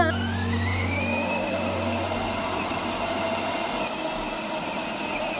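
A vehicle motor starting up: a whine rises in pitch over about the first second, then holds steady over a continuous running noise.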